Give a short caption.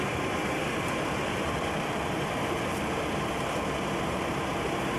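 Steady cockpit noise of a Boeing 727: the rear-mounted JT8D turbofan engines running at low taxi power under the rush of the cockpit air conditioning.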